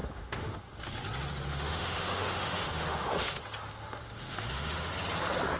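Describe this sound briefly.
Hummer H3 engine revving up and easing off in several swells as the truck crawls over rocks.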